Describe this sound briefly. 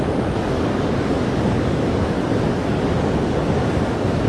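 Creek water rushing, a steady even noise.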